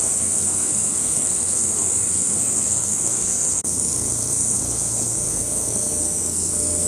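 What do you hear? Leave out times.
Chorus of cicadas droning steadily, a continuous high-pitched buzz that fills the whole stretch.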